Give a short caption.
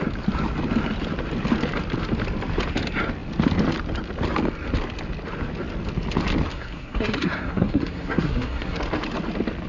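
Electric mountain bike riding down a dirt singletrack: tyres rolling over the bumpy trail with frequent knocks and rattles from the bike, under a steady rumble of wind on the action camera's microphone.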